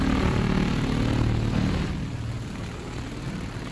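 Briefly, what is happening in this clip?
2000 W QCW pulsed laser cleaning head ablating rust off an engine block.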